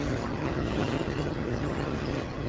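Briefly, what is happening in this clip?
CSX intermodal freight train's double-stack container well cars rolling past, a steady rumble of steel wheels on the rails.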